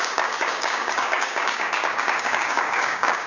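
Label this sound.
applause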